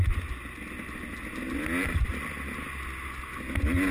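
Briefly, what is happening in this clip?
Engine of a 250cc two-stroke motocross bike running while riding.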